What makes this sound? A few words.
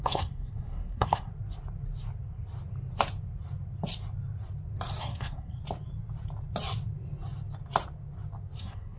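spoon and bowl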